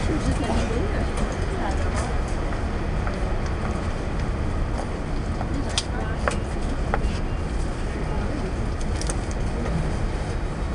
equipment used: Ipod Nano with Belkin TuneTalk
Down the stairs, through the turnstile, and into the metro, off we go.